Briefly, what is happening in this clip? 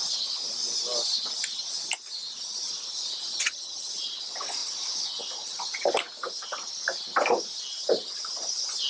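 A steady, high-pitched chorus of trilling insects such as crickets, with scattered short clicks and knocks from handling in the boat.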